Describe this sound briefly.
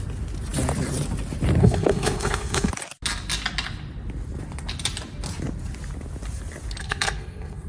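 Woven wicker loveseat armrest being handled and fitted onto the seat frame: scattered clicks, light knocks and rustles.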